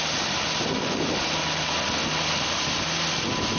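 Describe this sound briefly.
Oliver Super 77 tractor's six-cylinder engine running steadily under load, driving an Allis-Chalmers All-Crop 60 pull-type combine that is threshing wheat. The combine's machinery adds a dense mechanical din with a steady whine.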